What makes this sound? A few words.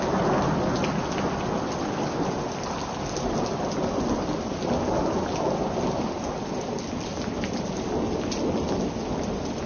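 thunderstorm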